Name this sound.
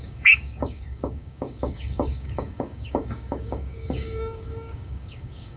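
bird chicks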